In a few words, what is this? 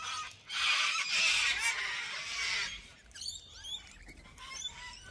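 cockatoo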